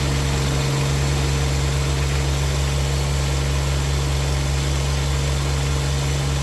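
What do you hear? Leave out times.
The AGT QK18KXS-C mini excavator's engine idling steadily with its new 100-amp one-wire alternator fitted, a test run with no shutdown.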